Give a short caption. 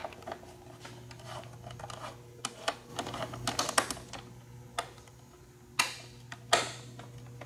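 Irregular clicks, taps and short clatters of tools and plastic motorcycle parts being handled as a sport bike's seats are taken off, over a steady low hum.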